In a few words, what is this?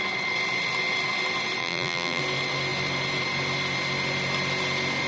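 milling machine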